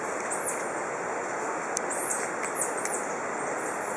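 Squirrel monkeys giving many short, high-pitched peeping chirps, each rising and falling in pitch, in a quick irregular series over a steady hiss.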